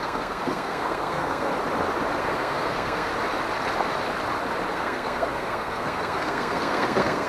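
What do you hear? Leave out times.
Sea surf washing against a rocky shoreline, a steady rushing with small swells.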